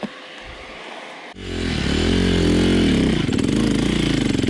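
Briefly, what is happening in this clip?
Dirt bike engine revving up and down again and again as the bike is ridden.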